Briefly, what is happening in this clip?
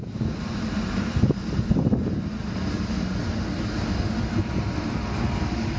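Wind buffeting the microphone on a warship's open deck at sea: a steady, rough low rumble.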